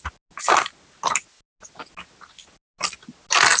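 Clay and its plastic wrapping being handled: four brief, soft crinkly rustles with near silence between, the last one near the end the loudest.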